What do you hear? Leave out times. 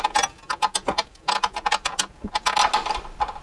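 7/16 wrench working a steel brake line's fitting into a brake hose.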